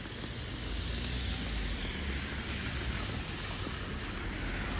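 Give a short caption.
Steady rain falling.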